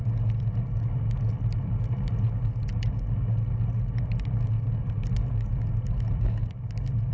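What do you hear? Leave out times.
Wind rushing over a bicycle-mounted camera's microphone while a road bike rides at speed on asphalt: a loud, steady low rumble with scattered small clicks and rattles.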